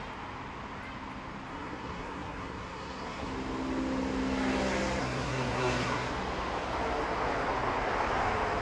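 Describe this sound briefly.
Street traffic: road vehicles passing one after another, each swelling and fading.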